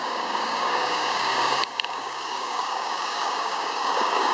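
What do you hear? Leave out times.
Suzuki Jimny 4WD driving through a muddy, puddled track, its engine and tyres growing louder as it comes closer, with mud and water splashing.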